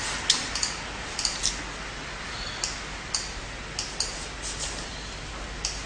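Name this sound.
computer mouse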